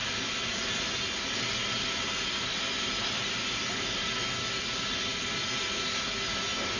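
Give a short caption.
Hovair air-beam lifting system running under load: a steady, loud rush of compressed air escaping from beneath the inflated beams, with a few steady tones mixed into the hiss.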